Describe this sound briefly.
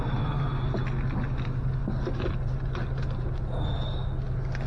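Clicks and knocks of fishing gear being handled and loaded into a car's cargo area over a steady low hum.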